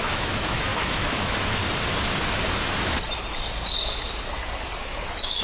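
Forest ambience: a steady rushing hiss that changes abruptly about two and a half seconds in to a quieter background, with short high bird chirps over the last two seconds.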